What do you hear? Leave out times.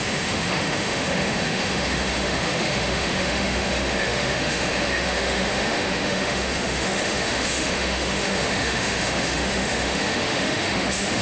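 Norfolk Southern freight train's hopper and tank cars rolling past close by: a steady, loud rumble and rattle of steel wheels on the rail, with clickety-clack over the joints and high-pitched wheel squeal at times.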